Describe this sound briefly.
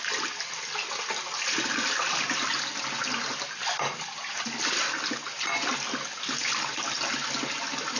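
Kitchen tap running steadily into a sink while cutlery is rinsed under the stream. A few short knocks and splashes come through the water sound.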